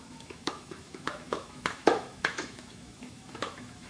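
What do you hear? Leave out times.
Cake batter being mixed by hand in a plastic bowl: irregular sharp clicks and taps, some in quick clusters, over a faint steady hum.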